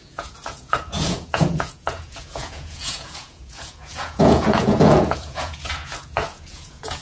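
Wooden spoon stirring and pressing mashed potato in a stainless steel pan, with irregular scrapes and knocks of the spoon against the metal. The loudest stretch comes about four and a half seconds in.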